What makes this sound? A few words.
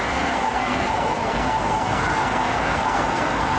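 train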